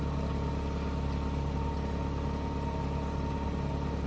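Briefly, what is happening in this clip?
Boat motor running steadily, a low hum with a faint steady whine over it.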